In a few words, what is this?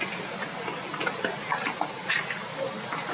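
clicks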